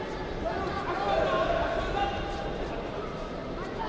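Several voices calling out over a steady background of crowd noise.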